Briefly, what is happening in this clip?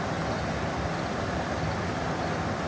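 Steady low engine rumble of idling emergency vehicles, with an even, unchanging hum.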